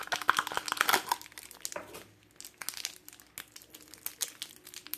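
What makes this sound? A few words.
plastic wrapper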